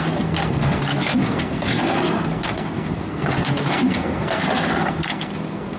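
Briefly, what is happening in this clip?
Flatbed tow truck's engine running steadily while its steel bed is jerked and shaken to make a car that has no key and won't go into neutral slide down the soaped deck.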